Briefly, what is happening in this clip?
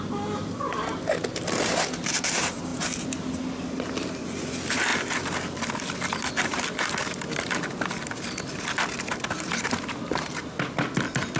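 A bamboo stick pounding and crushing tomatoes and onion in a metal tray: wet squashing knocks and scraping.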